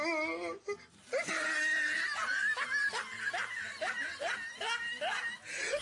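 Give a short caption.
Human laughter in several bouts: a wavering laugh.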